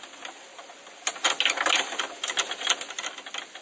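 Brake line and its fitting being handled and started by hand into the union, with a run of light metallic clicks and taps. The clicks are thickest from about a second in to near three seconds.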